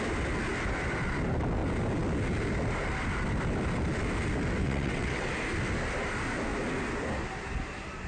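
JR West electric commuter train running past along the platform: steady wheel-on-rail and running noise that eases off near the end as the last cars go by.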